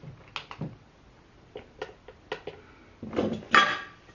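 Clicks and clinks of small hard objects being handled and knocked together, a string of separate sharp taps with a louder clatter about three and a half seconds in.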